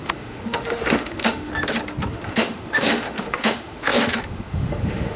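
A run of irregular metallic clicks and rattles starting about half a second in, from the push mower's stop lever and its newly fitted cables being worked by hand on the handle.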